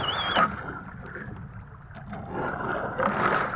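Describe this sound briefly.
Small outrigger fishing boat's engine running steadily, with wind and water noise, as a hooked fish is hauled in on a handline.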